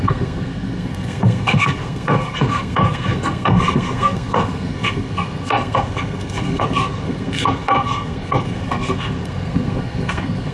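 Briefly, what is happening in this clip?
Kitchen food-prep sounds.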